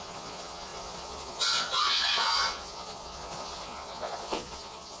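Sprouted moth beans simmering in a kadhai with a steady low sizzle, a spatula stirring and scraping through them for about a second near the middle, with a couple of light knocks later.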